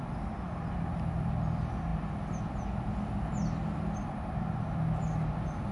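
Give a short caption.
Steady low hum of distant road traffic, with faint short high chirps scattered over it.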